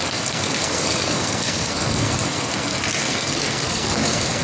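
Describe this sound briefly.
Steady rain falling, an even hiss with many separate drops ticking throughout.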